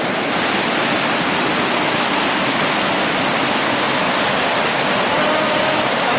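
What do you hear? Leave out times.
Fast-flowing mountain creek rushing over rocks in whitewater rapids.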